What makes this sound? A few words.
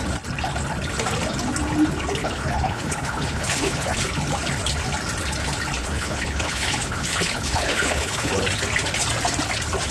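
pond pump water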